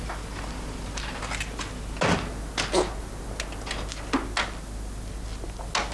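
A car door shut with a single loud thunk about two seconds in, followed by a few scattered footsteps on paving.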